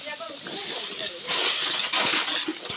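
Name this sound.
frying pan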